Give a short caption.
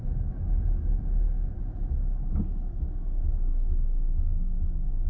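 Steady low rumble of a car driving on city streets, road and engine noise.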